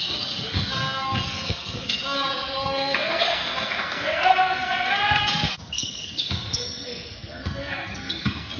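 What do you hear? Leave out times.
A basketball bouncing on a hardwood court during a game, with many short knocks, and players' and onlookers' shouts and chatter echoing through a large gym.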